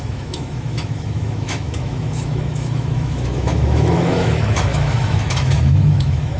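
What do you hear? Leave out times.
Steady low rumble, with scattered sharp clicks and smacks of a man eating ripe mango, spooning and sucking the flesh off the skin.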